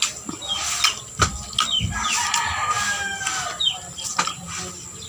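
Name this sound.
rooster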